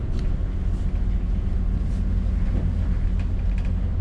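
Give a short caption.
ADL Enviro400 double-decker bus under way: a steady low engine and road drone whose note shifts now and then.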